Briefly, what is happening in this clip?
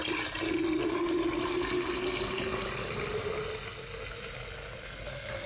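Cold water poured from a glass bottle into a glass pitcher, splashing, with a pitch that rises steadily as the pitcher fills.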